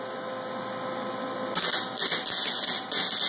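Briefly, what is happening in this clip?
Steady electrical hum with scattered clicks and knocks as spring clamps and a MIG welding torch are handled on a sheet-metal deck lid.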